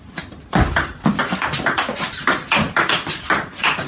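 Table tennis ball struck with a seven-ply wooden blade (the KA7 Plus) and bouncing on the table: a quick series of sharp clicks that starts about a second in and goes on several times a second.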